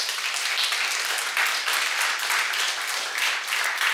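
A congregation applauding: many people clapping at once, steady throughout.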